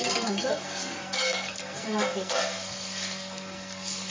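Serving spoons clinking and scraping against stainless steel serving bowls, with a few sharp clinks, over a steady hum.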